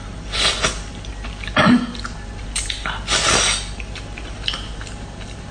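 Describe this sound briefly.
Close-up eating sounds.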